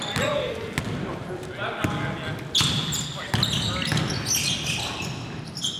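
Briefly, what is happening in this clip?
Basketball game on a hardwood gym floor: the ball bouncing as it is dribbled, sneakers squeaking in short high chirps, and players calling out, all echoing in the gym.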